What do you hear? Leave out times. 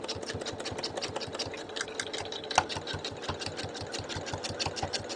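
Domestic sewing machine stitching at a steady high speed during free-motion quilting.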